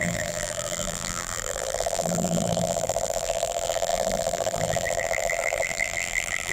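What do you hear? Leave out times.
Wildlife calls.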